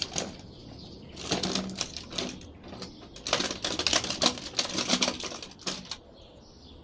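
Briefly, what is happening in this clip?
Stiff clear plastic toy packaging crinkling and crackling in about four bursts as an action figure is pulled free of its blister tray and handled.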